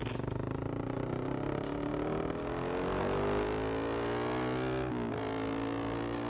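Small motor scooter engine accelerating, its note rising steadily over a few seconds, dipping briefly as the throttle eases just before five seconds in, then climbing again and holding at cruising speed.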